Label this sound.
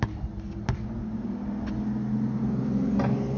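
basketball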